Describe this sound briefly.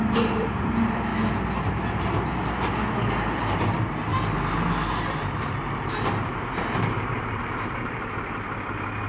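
Diesel engine of a Hino dump truck running as the truck drives past close by.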